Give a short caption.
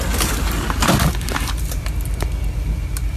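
Plastic freezer drawers of an LG refrigerator being slid and handled, making about five sharp knocks and clunks.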